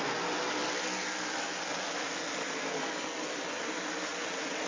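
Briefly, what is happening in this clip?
A field of Tour-type modified race cars running at racing speed on a short oval, their V8 engines blending into a steady din.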